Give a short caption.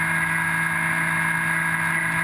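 Brushless electric motor and pusher propeller of a Skywalker 1680 FPV wing droning steadily in flight, heard from the GoPro on board, with a rush of air over the airframe.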